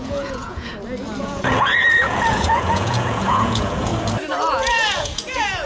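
People's voices calling out and talking, indistinct, with a louder exclamation about one and a half seconds in and more voices near the end.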